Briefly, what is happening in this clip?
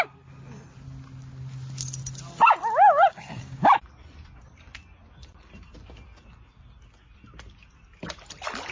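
Dachshunds vocalising.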